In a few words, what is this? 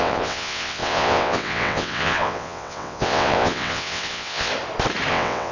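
fireworks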